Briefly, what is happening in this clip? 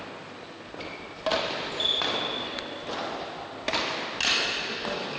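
Badminton rackets striking a shuttlecock in a rally.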